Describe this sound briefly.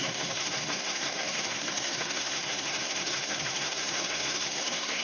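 Daihatsu Ayla engine idling steadily under the open bonnet while its charging system is tested; this engine ran short of oil.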